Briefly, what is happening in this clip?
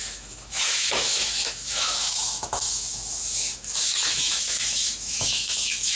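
Scrapbook paper rustling and creasing under the hands as a fold is pressed along its bottom edge: a faint run of short crackles and slides.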